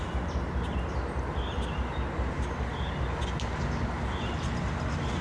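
Diesel locomotives of an approaching CSX freight train rumbling low and steady, growing slightly louder toward the end, with birds chirping.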